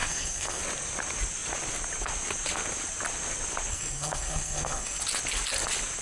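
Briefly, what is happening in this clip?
Footsteps of several people walking on a paved trail scattered with dry leaves, a steady run of scuffs and light crunches, with faint voices now and then in the distance.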